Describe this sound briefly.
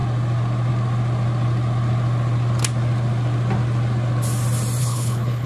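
Spray booth exhaust fan running steadily with a constant low hum and rushing air.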